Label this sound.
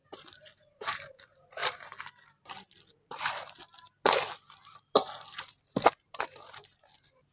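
chewing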